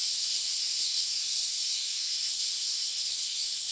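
Prestige Deluxe pressure cooker whistling: steam jets out under the weight valve as a steady hiss, the sign that the cooker has come up to full pressure.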